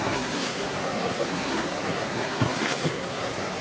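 Steady rushing of flowing floodwater in a river's shallows, with a few faint taps in the second half.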